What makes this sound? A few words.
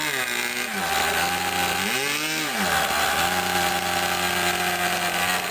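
model airplane engine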